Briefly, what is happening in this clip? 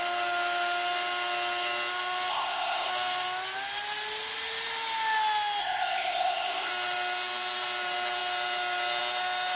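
Makita compact trim router running at a steady high whine while its small bit trims the edge of a particleboard panel along a guide.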